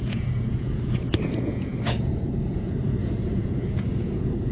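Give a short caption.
Amtrak Cascades Talgo passenger train running along the track, heard from inside the coach as a steady, loud rumble.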